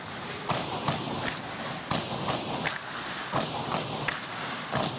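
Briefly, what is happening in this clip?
Several pairs of tinikling poles knocked on a wooden gym floor and clapped together in the tinikling beat, a steady repeating rhythm of knocks.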